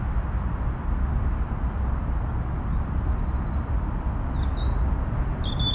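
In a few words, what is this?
robin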